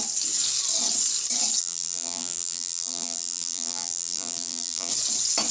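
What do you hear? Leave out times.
Sliced raw mango frying in hot mustard oil in a metal kadai, with a steady sizzle throughout.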